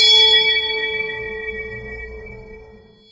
Sound effects > Objects / House appliances
BELLHand-Blue Snowball Microphone, CU Large, Strike Nicholas Judy TDC
A large handbell strike.
bell, Blue-brand, Blue-Snowball, hand, handbell, large, strike